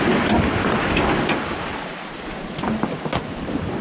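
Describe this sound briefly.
Wind buffeting the microphone and sea rushing along the hull of a sailing yacht under way, swelling and easing with the waves.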